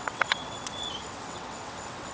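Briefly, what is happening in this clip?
A kitten tussling with its leash and harness on a concrete driveway: scattered sharp clicks and taps.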